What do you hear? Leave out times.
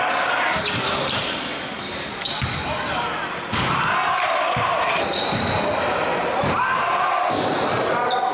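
Live sound of a basketball game in a large gym: a basketball bouncing on the hardwood court, with players' and spectators' voices echoing through the hall.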